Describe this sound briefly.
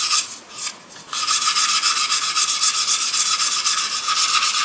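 Hard 400-grit sanding stick rubbed in quick back-and-forth strokes along the glued seam of a plastic model fuselage, sanding the seam flush.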